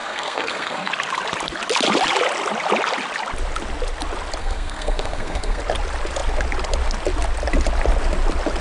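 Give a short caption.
Shallow, fast river current running and gurgling over rocks.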